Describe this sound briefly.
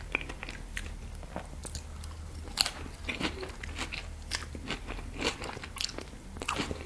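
Close-miked chewing of a mouthful of raw lettuce and red cabbage salad, with many short, crisp crunches coming irregularly throughout.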